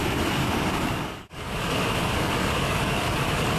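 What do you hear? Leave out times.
Steady, dense rush of the Gundicha Ghaghi waterfall on the Musala river heard from close by, the water falling heavily in monsoon flood.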